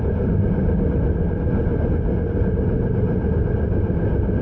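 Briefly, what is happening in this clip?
Hankyu 9300 series electric train with Toyo IGBT-VVVF traction, heard from inside the car while running between stations: a steady loud rumble of wheels and motors.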